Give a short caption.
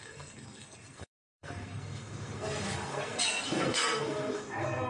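Fish curry in a clay pot bubbling and sizzling as it simmers down, with indistinct voices talking in the background.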